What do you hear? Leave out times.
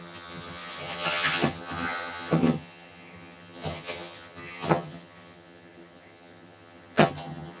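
Handling and assembly noise on a wooden cabinet: scattered knocks and clicks of wooden panels and a hand tool.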